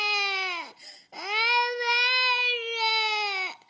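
A toddler crying in long, loud wails: one wail ends about a second in, followed by a quick gasp for breath and then a second long wail that drops in pitch as it trails off near the end.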